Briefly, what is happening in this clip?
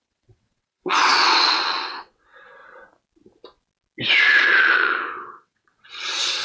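A man breathing deeply and audibly, five long breaths in and out, paced with an overhead arm exercise done lying on his back.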